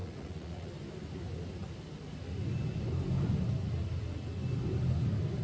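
A low rumble that grows louder about halfway through.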